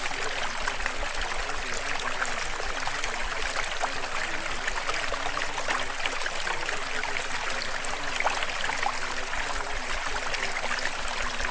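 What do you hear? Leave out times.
A steady rushing noise like running water over a constant low hum.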